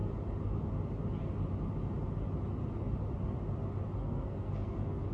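Steady room tone: an even background hiss with a constant low hum, and no distinct event.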